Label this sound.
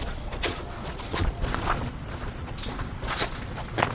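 insects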